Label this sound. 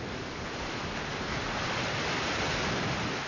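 whoosh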